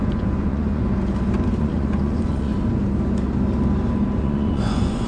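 Steady engine and road noise of a moving van, heard from inside the cabin.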